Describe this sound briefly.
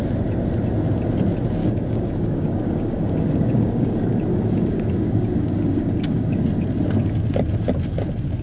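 A car driving, heard from inside the cabin: a steady low rumble of engine and road noise, with a few sharp ticks now and then.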